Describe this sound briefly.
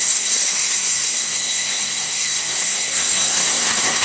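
Bandsaw running with a steady high-pitched whine as its blade cuts a curved piece of wooden board, the sound dipping briefly now and then as the feed changes.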